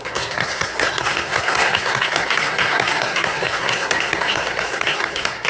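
Audience applauding: many hands clapping at once, building up just after the start.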